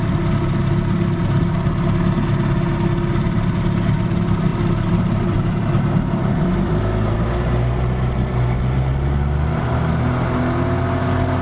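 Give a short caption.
A vintage Johnson two-stroke outboard motor running at speed, growing louder as it approaches and dropping in pitch as it passes.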